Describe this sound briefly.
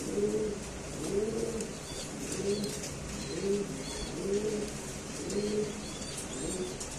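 Many pigeons cooing together, their low calls overlapping in a steady rolling chorus.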